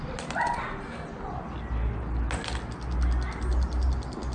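Zuru Robo Fish robotic toy fish flapping its motorised tail on concrete paving, a run of fast, light ticks, with a sharp click about halfway through. Low wind rumble on the microphone underneath.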